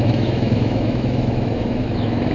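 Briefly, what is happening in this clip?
Traffic and wind noise on a moving camera's microphone, with a motor vehicle's engine humming steadily underneath.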